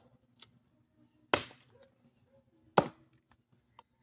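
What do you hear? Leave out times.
Firewood being split by hand with a chopping blade.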